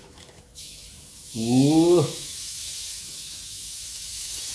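Margarine squeezed into a hot wok begins to sizzle about a second in, a steady hiss that carries on. Around two seconds in, a short pitched call rises and falls over it, the loudest sound here.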